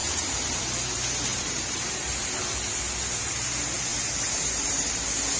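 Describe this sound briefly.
Heavy rain falling on wet pavement and a road, a steady hiss.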